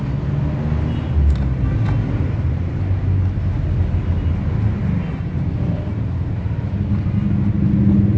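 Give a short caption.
Steady low rumble of vehicle noise, with a few faint clicks from a ratchet on a long extension as a coil-pack bolt is turned.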